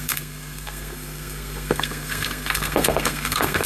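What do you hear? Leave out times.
Small hard plastic parts of a 1980s Bush clock radio's button assembly being handled.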